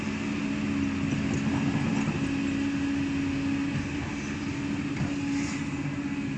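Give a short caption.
Cat 320D crawler excavator's diesel engine running steadily under hydraulic load, a constant low hum, while the bucket works the wet earth.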